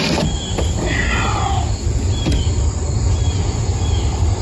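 A sheet of plywood being flipped over and handled on wooden sawhorses: a brief scraping rustle at the start and a single sharp knock about two and a half seconds in. Faint insect chirps sound in the background.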